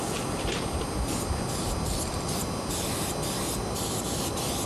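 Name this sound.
spray paint can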